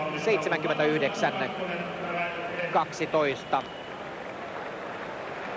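A man's voice talking over the steady background noise of a stadium crowd. The talk stops about four seconds in, leaving only the crowd noise.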